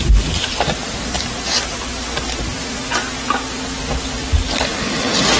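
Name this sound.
card handling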